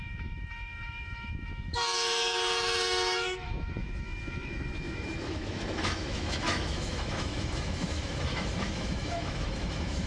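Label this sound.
freight train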